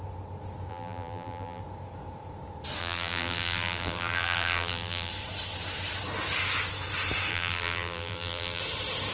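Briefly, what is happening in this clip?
A steady hiss of noise.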